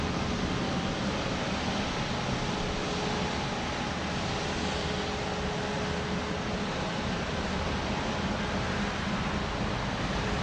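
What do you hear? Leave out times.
Airbus A350-900's Rolls-Royce Trent XWB jet engines running at low thrust while the airliner taxies: a steady, even jet rumble and hiss with a faint steady whine.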